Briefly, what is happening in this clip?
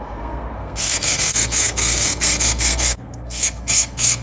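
Spray paint hissing in groups of short, rapid pulses separated by brief pauses, over a low steady hum.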